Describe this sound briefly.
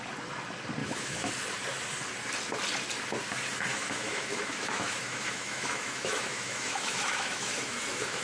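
Kitchen faucet running water into a plastic bowl held over a bamboo sticky-rice steaming basket, washing the last rice grains out, with light knocks and scrapes of the bowl.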